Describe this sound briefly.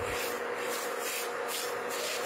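Silicone spatula stirring and scraping vermicelli, coconut and nuts roasting in a nonstick pan.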